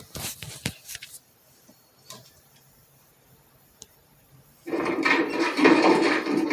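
Glitchy crackles and clicks of the Artisan Entertainment logo's static effect, played from a DVD on a TV, in the first second and a half. About five seconds in, a loud, dense two-second burst of sound comes from the DVD menu and cuts off sharply.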